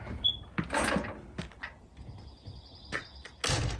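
Camper doors and cupboards being handled during a clean-out: a few sharp knocks, a clattering rattle about a second in, and a thin high squeak just before a last knock near the end.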